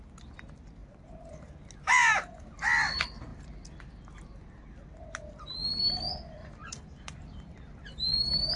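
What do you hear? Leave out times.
House crows cawing on and off.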